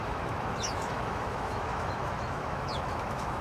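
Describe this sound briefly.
Small songbirds at a seed feeder giving scattered short, high chirps.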